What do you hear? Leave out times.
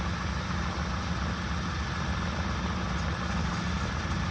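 Boeing B-17 bomber's Wright R-1820 Cyclone nine-cylinder radial engines running at a steady idle on the ground after start-up, loud and even.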